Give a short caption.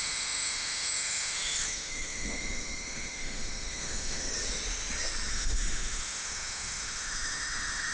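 High-speed dental handpiece whining as its bur cuts down a metal root canal post.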